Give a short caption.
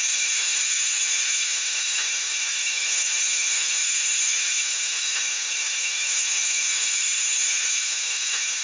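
Air sandblaster hissing steadily as quartz sand is blasted at toy pistol parts inside a blast cabinet.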